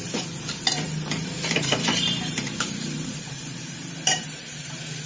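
Steel spoon scraping and clinking against an aluminium pot while stirring onion-tomato masala frying in oil, over a low sizzle. The stirring stops about three seconds in, and there is one louder clink about a second later.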